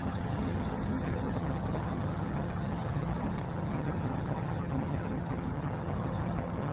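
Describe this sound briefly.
City street traffic: a steady hum of road noise.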